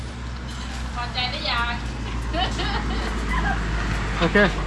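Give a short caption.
People talking briefly over a steady low hum.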